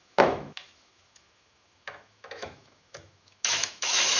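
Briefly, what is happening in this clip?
Cordless drill boring a 5/16-inch hole down into wooden water-wheel spokes, in two long runs.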